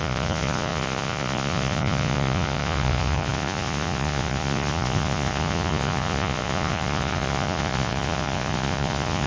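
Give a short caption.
Heavy truck engine of a derrick digger truck idling steadily.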